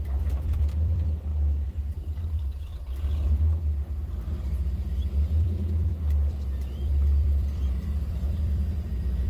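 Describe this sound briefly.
Off-road vehicle engine running at low speed with a steady deep rumble that rises and falls a little, as the rig crawls over rock.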